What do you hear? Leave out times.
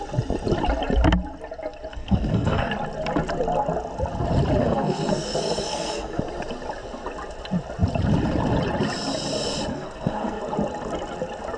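Underwater breathing of a scuba diver through a regulator.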